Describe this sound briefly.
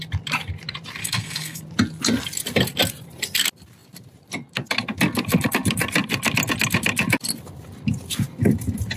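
Socket ratchet clicking in quick runs as brake caliper bolts are backed out, with metal tool clinks in between.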